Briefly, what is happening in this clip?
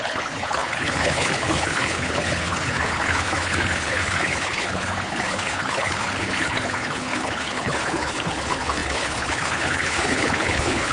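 Muddy water swirling and draining down a whirlpool vortex, a steady rush of water.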